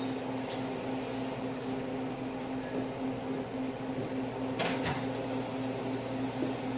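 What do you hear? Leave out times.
Steady low hum of an indoor shooting range's ventilation system.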